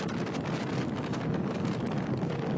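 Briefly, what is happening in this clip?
EMU local train running past close by: a loud, steady rush of steel wheels on rail with frequent clicks and clatter, and wind buffeting the microphone.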